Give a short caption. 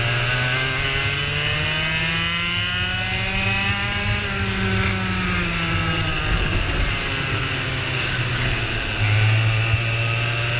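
Racing kart engine heard on board, its pitch rising and falling over and over as the kart speeds up and slows for corners.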